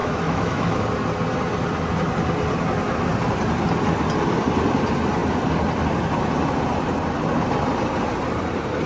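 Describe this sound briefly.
Somkid Karnchang rice combine harvester's engine running steadily.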